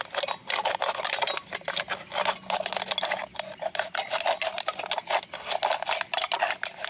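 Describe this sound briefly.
A metal can-opener blade levering and cutting around the top of an aluminium beer can.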